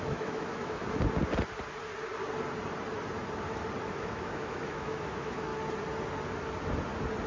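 Car wash tunnel dryer blowers (Holz producer drying system) running: a steady rush of blown air with a buzzing hum. A few low thumps about one and a half seconds in.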